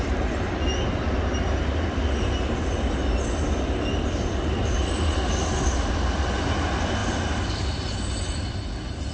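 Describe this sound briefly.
A freight train of timber and covered sliding-wall wagons rolling past with a steady rumble.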